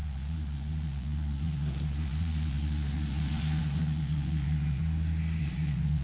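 A steady low machine hum, with faint rustling and a few light clicks of plastic mesh scale netting being wrapped around a lure blank by hand; a small cluster of clicks comes about one and a half seconds in.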